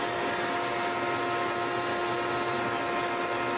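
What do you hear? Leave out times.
Walita 500-watt blender motor running steadily on a thick load of chopped parsley with no water added.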